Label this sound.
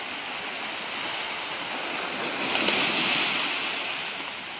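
sea waves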